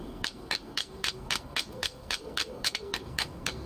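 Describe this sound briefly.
High-carbon steel striker struck again and again against a flint.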